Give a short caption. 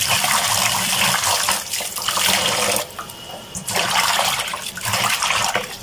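Water sloshing and splashing as small mola fish are rubbed and rinsed by hand in a steel bowl.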